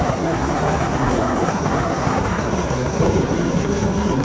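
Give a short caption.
Water-jet fast supply vessel running at speed: a steady rush of jet wash and wake over the drone of its four MTU 16V4000 diesel engines, with wind on the microphone.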